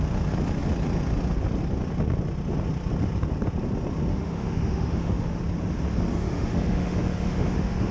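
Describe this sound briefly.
Hire go-kart engine running steadily at speed, heard from the driver's seat.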